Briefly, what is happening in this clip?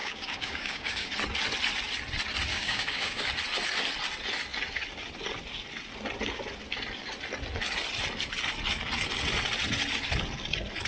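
Mountain bike tyres rolling downhill over a trail thick with dry fallen leaves, a steady rustling crunch that swells and eases in waves. Through it run many small clicks and rattles from the bike.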